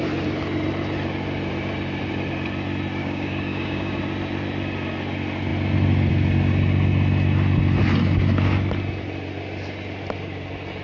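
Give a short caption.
Tuned Nissan GT-R R35's twin-turbo V6 with an Akrapovic exhaust, running at low revs as the car moves slowly.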